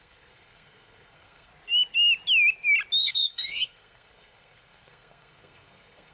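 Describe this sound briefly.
Oriental magpie robin singing in slow, spaced phrases.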